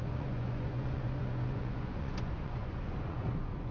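Ford Ka's 1.0 three-cylinder engine running at high revs in fourth gear at highway speed, heard inside the cabin with road and wind noise. Its steady low engine note is strongest for the first couple of seconds and eases a little after. A single short click comes about two seconds in.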